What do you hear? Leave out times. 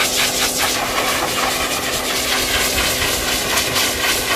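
High-velocity dog dryer running with a steady motor hum, blowing air over a Great Pyrenees' coat.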